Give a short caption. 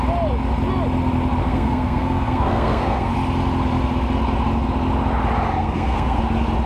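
Motorcycle engine idling steadily at a standstill, with a constant low hum.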